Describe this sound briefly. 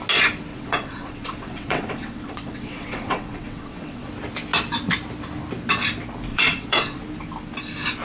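Forks clinking and scraping against plates of rice and stew: sharp, irregular clicks, a dozen or so, some in quick pairs, over a faint steady hum.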